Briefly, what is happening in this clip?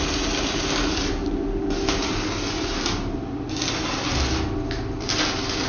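Electric arc welding on a steel pipe joint.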